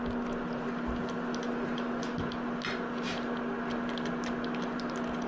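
Pollock stewing in sauce in a pot on an induction cooktop: a soft bubbling hiss full of small ticks and pops, over a steady hum from the cooktop. A couple of light clicks come about halfway through.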